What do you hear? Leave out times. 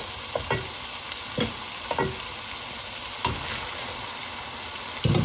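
Spiced masala frying and sizzling in a metal pot as raw chicken pieces are added and stirred in. A spatula knocks and scrapes against the pot now and then.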